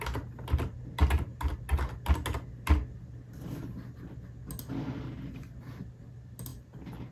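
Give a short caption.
Typing on a computer keyboard.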